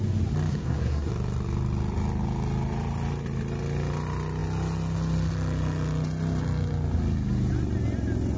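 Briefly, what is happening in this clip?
Eight-cylinder off-road racing truck engine revving hard, its pitch rising and falling again and again, as the truck drives through deep mud and muddy water.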